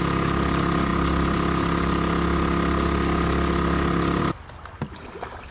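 Small outboard motor on a kayak running at a steady, unchanging speed while under way. It stops suddenly about four seconds in, leaving quieter wind and lapping water.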